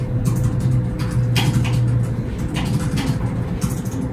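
Manx cat licking and grooming its paw: a string of small, irregular wet clicks.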